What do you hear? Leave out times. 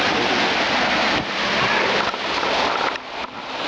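Steady rush of flowing creek water.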